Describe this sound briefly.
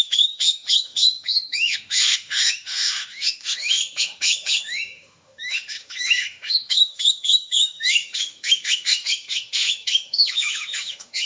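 Javan myna singing in long, loud phrases of fast chattering and squawking notes, with a few short pauses between phrases.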